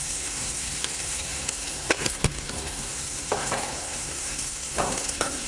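Sliced onions sizzling in butter on a hot cast-iron griddle plate: a steady frying hiss with a few sharp pops and crackles.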